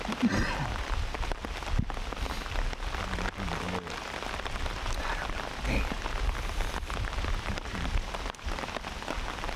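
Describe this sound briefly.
Steady rain falling on the camo umbrella fabric overhead, with many close, sharp drop hits.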